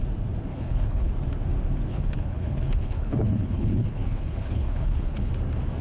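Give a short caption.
Steady road and engine noise inside a moving car's cabin on a snow-covered road.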